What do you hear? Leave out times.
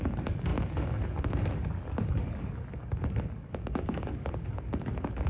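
Fireworks display: aerial shells bursting in a dense barrage, many sharp bangs and crackles in quick succession over a continuous low rumble.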